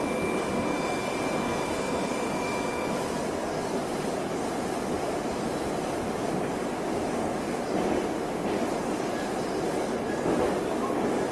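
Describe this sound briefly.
Running noise heard from inside a Metrowagonmash 81-740.4/741.4 "Rusich" metro car under way: a steady rumble of wheels on rails.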